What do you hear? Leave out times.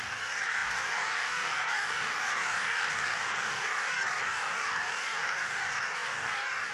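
Audience applauding.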